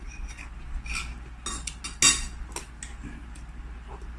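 A metal spoon clinking against a plate and bowl during a meal: several short, scattered clinks, the loudest a little over two seconds in and a few more near the end.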